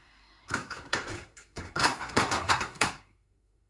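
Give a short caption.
Dinner plates clattering and clinking as they are stacked onto a cabinet shelf. The clatter comes in about six separate bursts.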